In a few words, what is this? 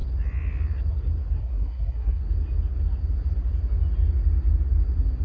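bird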